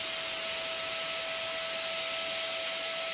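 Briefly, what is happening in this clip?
HDPE extrusion blow molding machine running: a loud, steady machine drone with a constant whine.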